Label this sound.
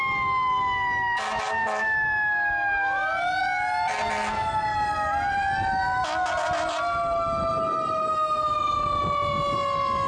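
fire truck siren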